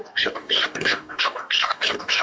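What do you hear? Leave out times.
Male chukar partridge singing its challenge call: a long run of rapid, repeated chuck notes.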